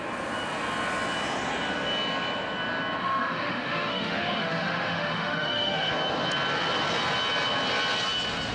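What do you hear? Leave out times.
Twin-engine jet airliner turbofans.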